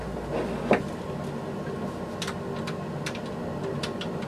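A few faint, scattered clicks and light taps, the clearest about a second in, from hands handling parts inside an opened desktop computer's plastic case.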